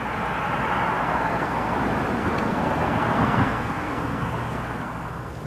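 A passing vehicle: a steady rush of noise that swells over the first few seconds and then fades away, over a low hum.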